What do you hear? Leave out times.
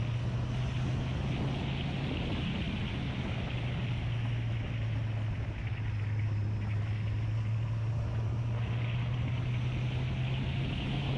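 Kawasaki Z750 motorcycle engine running steadily on the move, with heavy wind noise on the microphone.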